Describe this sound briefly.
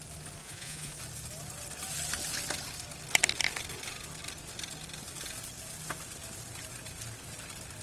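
Outdoor village ambience after rain: a steady hiss with a few sharp clicks.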